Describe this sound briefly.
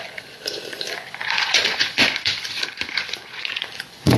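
Handling noises from a lidded drink tumbler being picked up and worked in the hands: irregular clicks, clatter and crinkling.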